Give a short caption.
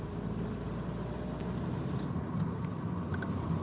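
Steady engine and tyre rumble heard from inside a moving car, with a few brief knocks along the way.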